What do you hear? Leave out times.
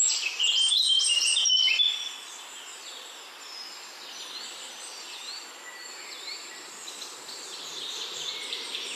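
A bird singing in quick, varied chirping phrases.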